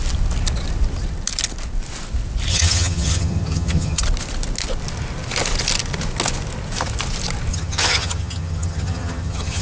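Dry branches and sticks being snapped and handled while firewood is gathered. The sound is a series of sharp cracks and brief crackling rustles at uneven intervals over a steady low rumble.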